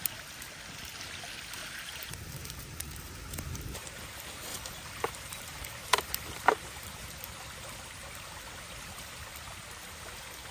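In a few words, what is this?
chopping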